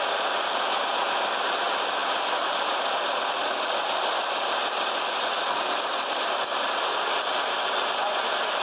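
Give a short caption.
REED concrete pump running steadily and loudly, an even mechanical noise with no changes.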